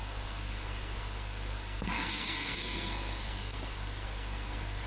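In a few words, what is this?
background noise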